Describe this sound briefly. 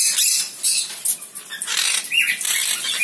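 Monk parakeets calling.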